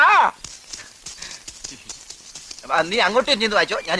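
A voice making loud wavering calls, pitch sweeping up and down, just after the start and again from about three seconds in, with faint clicking in the quieter stretch between.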